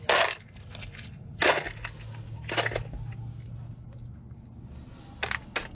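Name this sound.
parts organizer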